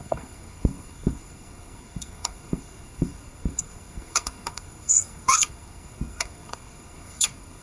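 Marker drawing on a writing board: a string of short, scattered ticks and taps, with a few brief squeaks in the second half.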